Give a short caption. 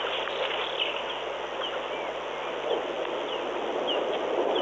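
Steady outdoor ambience of insects buzzing.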